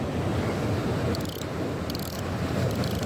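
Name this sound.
sea waves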